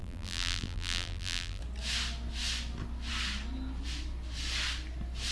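Chewing a mouthful of rice and fried fish close to the microphone: a run of about ten chews at roughly two a second.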